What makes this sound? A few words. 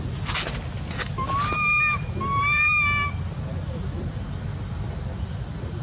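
monkey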